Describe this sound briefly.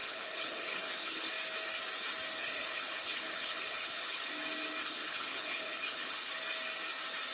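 Cormorant CR600 drum coffee roaster running with its burner off: a freshly charged batch of coffee beans tumbles in the rotating drum with a steady rushing rattle, over a faint steady hum from the fan and drum motor.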